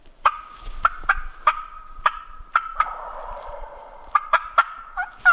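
Wild turkeys gobbling, a loud series of gobbles in quick succession.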